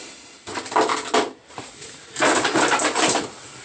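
Light clicks and rustles of hands handling a plastic action figure on a tabletop, in two short spells.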